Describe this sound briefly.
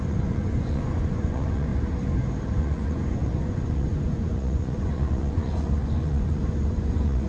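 Steady running noise inside a Sydney Trains Waratah double-deck electric train at speed: a continuous low rumble of wheels on rail with a steady thin hum above it and faint ticks now and then.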